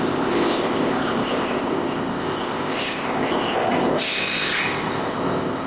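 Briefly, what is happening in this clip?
Bombardier-built R142 subway train pulling away along the track, its wheels and motors rumbling steadily and slowly fading.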